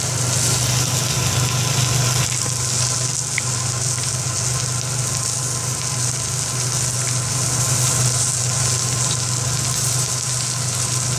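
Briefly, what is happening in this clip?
Lobster pieces sizzling on a teppanyaki steel griddle, a steady frying sizzle with a low hum underneath.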